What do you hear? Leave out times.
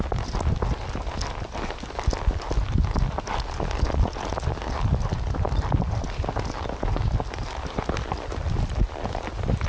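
A horse's hooves clip-clopping along a dirt trail in an uneven run of steps, over a low rumble of wind on the microphone.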